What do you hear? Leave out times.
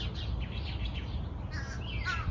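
Crows cawing among other birds' short chirps and calls, repeated throughout, over a steady low background rumble.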